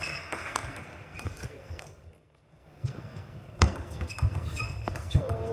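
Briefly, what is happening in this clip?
Table tennis rally play: the ball clicking off bats and the table in quick runs of hits.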